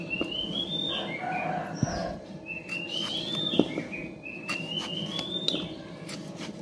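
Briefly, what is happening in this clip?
A bird calling faintly in the background.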